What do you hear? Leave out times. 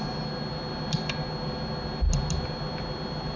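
Computer mouse and keyboard clicking.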